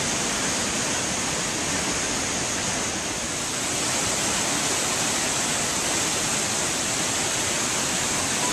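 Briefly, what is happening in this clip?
Waterfall and rushing river water, a loud, steady rush.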